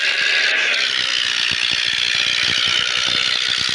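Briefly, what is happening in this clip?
Red plastic toy tractor pushed by hand over dry, stony soil: a steady mechanical whirring rattle of its plastic gears and wheels.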